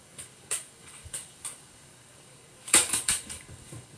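A toy poodle's claws clicking and pattering on the floor as it moves about: a few scattered taps, then a quick flurry of clicks as it scampers off, about three seconds in.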